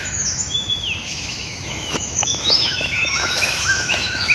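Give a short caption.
Several birds chirping and singing at once, many short whistled notes at different pitches overlapping, with a few faint clicks.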